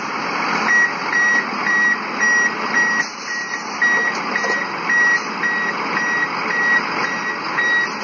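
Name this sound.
reversing alarm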